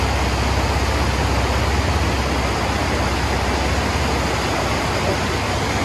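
Off-road truck driving along a trail: a low engine and drivetrain rumble under a steady rushing hiss of wind, tyre or water noise.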